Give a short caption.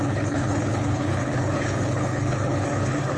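Large articulated four-wheel-drive tractor's diesel engine running steadily under load, stuck in deep mud.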